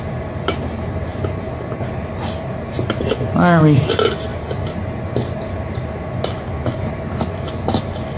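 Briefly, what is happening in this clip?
Scattered light clicks and knocks of a plastic travel-mug lid being handled and pressed onto a stainless steel mug.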